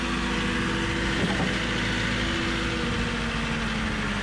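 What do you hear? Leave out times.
Trailer concrete line pump running steadily under load while pumping concrete.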